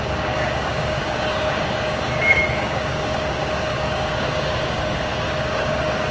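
Parked fire engines running at idle, a steady drone with a constant hum. A brief high chirp comes about two seconds in.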